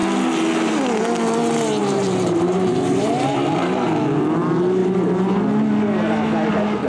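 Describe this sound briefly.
Several folk-race (jokkis) cars' engines running flat out on a gravel track, their pitch climbing and dropping with each gear change and throttle lift.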